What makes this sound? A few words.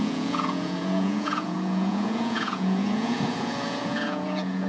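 race car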